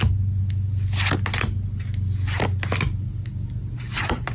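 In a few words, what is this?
tarot cards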